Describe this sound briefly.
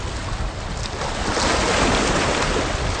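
Black Sea waves washing in and breaking over shoreline boulders, swelling in several surges. Wind buffets the microphone with a low rumble.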